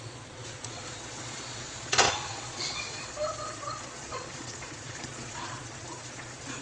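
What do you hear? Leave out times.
Chicken simmering in broth in a metal pan: a fine bubbling crackle over a steady low hum.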